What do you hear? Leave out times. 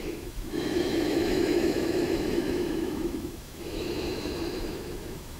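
A person's slow, faint breathing.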